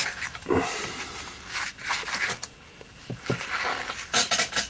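Small scissors cutting a thin sheet for a model panel: three short bouts of cutting, each lasting under a second, with pauses in between.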